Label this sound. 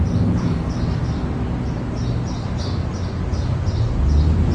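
traffic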